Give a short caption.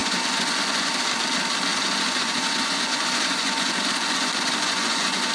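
Small electric blender motor blending whole bilimbi fruit into juice: switched on in a few short pulses with brief pauses between them.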